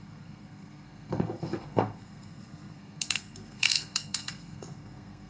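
Metal crimping pliers handled on a tabletop: a couple of soft knocks, then a quick run of sharp metallic clicks and clinks from about two and a half to four and a half seconds in.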